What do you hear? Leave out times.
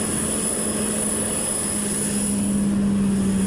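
Truck tractor engine running steadily as it tows a heavy multi-wheeled transporter.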